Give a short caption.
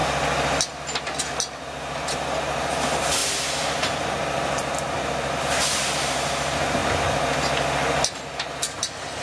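Rotary stand-up pouch filling and capping machine running.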